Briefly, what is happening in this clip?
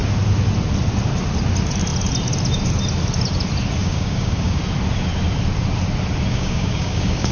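Steady low outdoor rumble.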